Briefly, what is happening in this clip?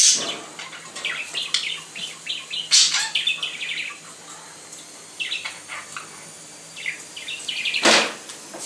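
Budgerigar chirping and twittering in short scattered bits, among sharp clicks and taps as it pecks at a small ring toy.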